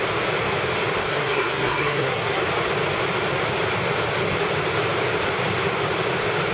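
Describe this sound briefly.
Car cruising along a highway: steady rushing tyre and wind noise, with no engine pitch standing out.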